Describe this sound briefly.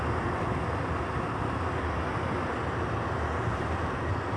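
Vehicle engine and tyres rumbling steadily while driving slowly along a snow-covered dirt road, with a few brief low bumps from the rough surface.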